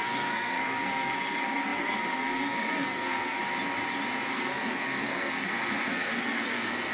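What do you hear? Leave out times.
MakerGear M2 3D printer running a print: its cooling fans whir steadily, while the stepper motors give a faint whine that shifts in pitch as the print head moves.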